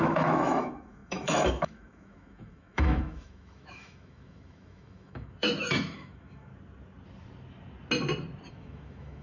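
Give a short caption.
Irregular knocks and clinks of hard objects being handled and set down, a dozen or so, some ringing briefly like glass or dishes.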